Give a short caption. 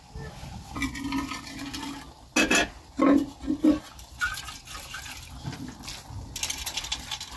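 Metal vessels and containers knocked and clinked together as they are handled.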